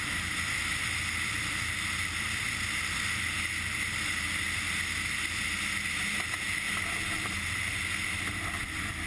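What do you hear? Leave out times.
Light ski-plane's engine and propeller running steadily, with wind rushing past the outside of the aircraft.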